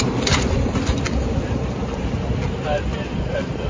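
Outdoor scene noise with a steady low rumble, a few sharp clicks and knocks in the first second, and faint voices from about three seconds in.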